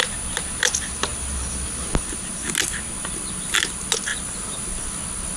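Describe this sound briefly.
Scissors snipping through the small bones of a flounder: about ten short, sharp clicks at irregular spacing.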